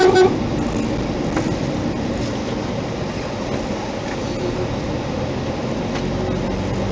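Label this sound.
car horn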